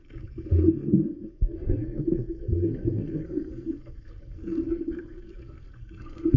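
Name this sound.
water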